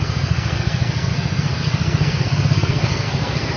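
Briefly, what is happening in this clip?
A low, steady engine rumble with a fine even pulse.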